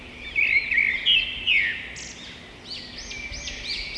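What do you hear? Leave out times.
Duckling peeping: runs of short, high-pitched peeps in bursts of several rapid calls.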